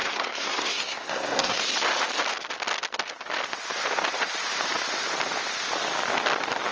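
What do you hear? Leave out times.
Ocean surf washing onto a flat beach.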